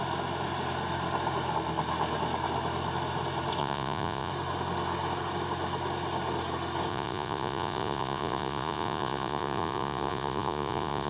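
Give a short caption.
Tractor engine running steadily while it pulls a rotary tiller, puddling waterlogged soil for a rice field.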